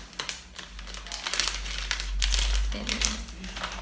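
Packaging crinkling and rustling in irregular bursts as a wristwatch is unwrapped by hand.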